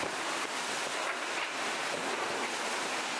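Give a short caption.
Hurricane-force wind and wind-driven rain: a loud, steady rushing roar, with wind buffeting the microphone.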